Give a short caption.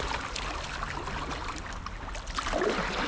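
River water splashing and trickling around a kayak on a moving river.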